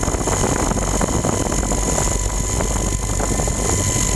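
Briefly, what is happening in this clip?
Multirotor drone running its motors while resting on the ground: a steady electric-motor whine over the hum of the spinning propellers, with the prop wash rumbling on the onboard camera's microphone.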